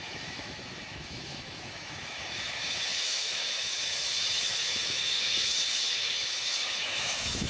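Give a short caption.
Steam locomotive venting steam from its cylinder cocks.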